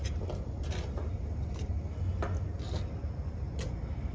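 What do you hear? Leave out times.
Metal tongs clicking and tapping as lit charcoal briquettes are picked up and set down one by one on a sheet-metal tray.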